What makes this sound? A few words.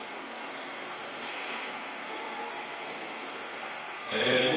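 man's voice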